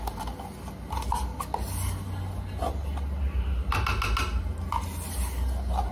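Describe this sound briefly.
Kitchen handling sounds: scattered clicks, taps and scrapes of utensils and containers being handled on the counter.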